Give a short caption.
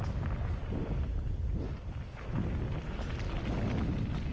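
Ride noise from a downhill mountain bike on the trail: wind buffeting the camera microphone as a heavy low rumble, with knocks and rattles from the bike over bumps.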